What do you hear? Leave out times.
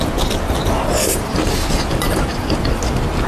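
Close-miked eating of instant laksa noodles in soup: chewing, with short clicks of a metal spoon and fork against the bowl.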